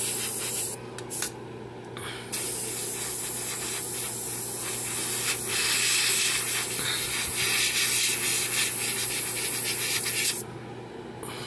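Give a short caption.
Airbrush spraying paint in repeated short bursts of hiss that start and stop sharply, over a steady low hum.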